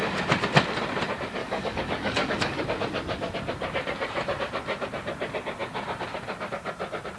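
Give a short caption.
BR Standard Class 4 2-6-4 tank engine hauling coaches away.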